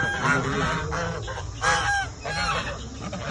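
A flock of white domestic geese honking: many short calls overlapping one another, loudest about one and a half seconds in.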